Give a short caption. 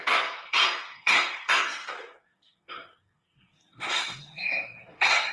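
Hard plastic PVC pipe and fittings knocking and clinking as they are handled and pushed together, about a dozen sharp knocks, some with a brief ring.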